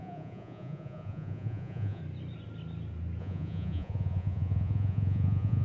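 A vehicle's engine running steadily and growing louder as it draws nearer, with a low pulsing hum.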